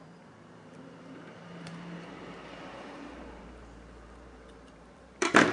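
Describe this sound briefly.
Metal spatula pry tool set down on the rubber work mat.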